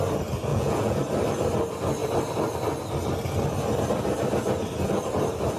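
Handheld butane blowtorch on a gas canister burning with a steady, low, fluttering rush of flame as it is swept over pig skin to singe off hair; the cook says the torch is a bit broken.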